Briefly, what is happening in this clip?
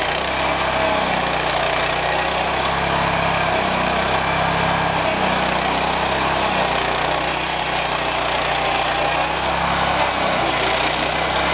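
Petrol stump grinder with a 13 hp Honda engine running hard while its cutting wheel grinds into a tree stump, chewing wood into chips. The engine note shifts up and down as the cutter works.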